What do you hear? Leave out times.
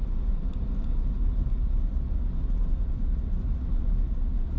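A car driving along a dirt road, heard from inside the cabin: a steady low rumble of engine and tyres.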